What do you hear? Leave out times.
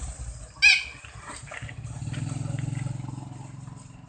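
A dog growling in two low, rumbling stretches.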